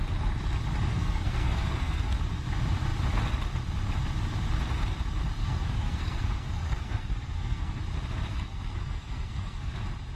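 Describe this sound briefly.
Honda Transalp 650 V-twin motorcycle cruising at road speed, heard from an onboard camera: steady engine and road noise under a heavy rush of wind on the microphone.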